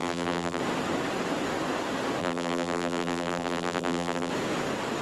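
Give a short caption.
Fast-flowing water of a wild-river water slide rushing and churning down the channel, heard close to the water's surface as a loud, steady rush.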